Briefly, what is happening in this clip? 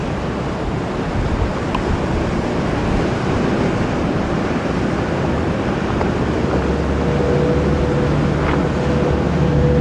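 Steady rushing wind noise on the microphone.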